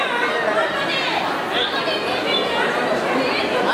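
Many voices talking and calling out at once, an overlapping hubbub of chatter.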